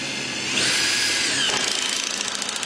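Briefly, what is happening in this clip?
Cordless drill driving a screw into Trex composite deck boards.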